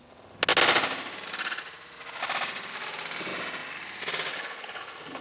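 A portable TV's plastic casing smashed by a heavy swung blow: a loud crash with rapid rattling just over half a second in, followed by several shorter crashing, rattling bursts.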